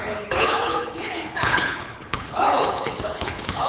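Basketball being dribbled on a concrete court floor, a series of sharp bounces under voices talking and calling out.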